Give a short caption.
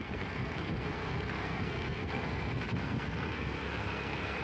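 Steady road and wind noise from a vehicle driving along a wet road.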